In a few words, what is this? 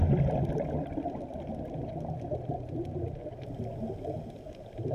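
underwater bubbles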